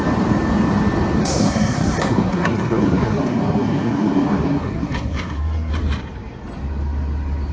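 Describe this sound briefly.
Autocar ACX garbage truck's diesel engine running while its hydraulic arm lowers the Curotto Can from over the cab down to the front of the truck.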